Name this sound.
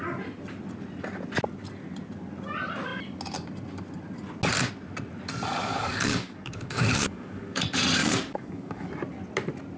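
impact wrench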